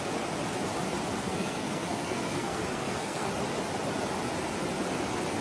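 Steady rushing of a huaico, a fast muddy flood surging through a river channel.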